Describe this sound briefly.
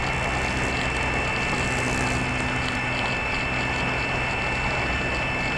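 Electric motor and propeller of a Slow Stick RC park-flyer, picked up by the plane's onboard keychain camera: a steady whine held at a few fixed pitches over rushing air noise.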